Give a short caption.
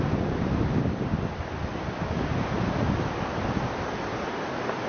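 Rushing stream water, a steady wash, with wind buffeting the microphone.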